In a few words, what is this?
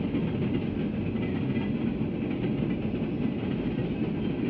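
freight train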